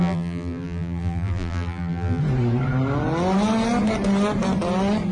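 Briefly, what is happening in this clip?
Drift cars' engines revving hard, pitch climbing and dropping over and over as the cars slide, with tyres squealing, heard from inside a following car.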